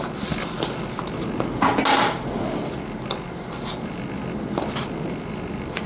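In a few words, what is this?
paper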